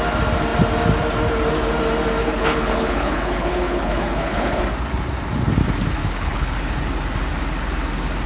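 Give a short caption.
Crane truck's diesel engine running steadily as its hydraulic crane lifts a heavy load.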